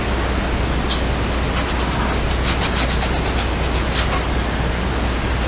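Flat nylon paintbrush scrubbing acrylic paint onto a textured canvas, a run of faint, quick strokes laying down a dark base coat.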